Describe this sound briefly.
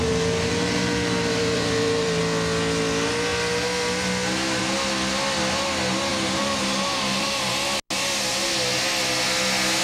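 Big-block V8 engines of pulling pickups running at high revs under load while dragging a sled, the pitch wavering and climbing.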